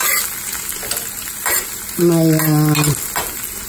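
Diced tofu, carrots and onion sizzling in oil in a stainless steel pan, with a few sharp clicks of a utensil against the pan. About halfway through, a person's voice holds a short steady hesitation sound for about a second.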